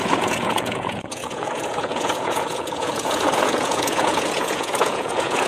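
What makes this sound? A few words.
water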